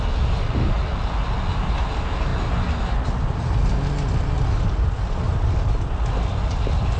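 Steady low rumble of wind on the microphone and bicycle tyres rolling along the path during a ride.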